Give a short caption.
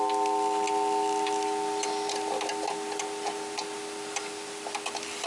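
Gustav Becker wall clock's gong ringing out from a single strike and slowly fading, the half-hour strike, over the ticking of the movement.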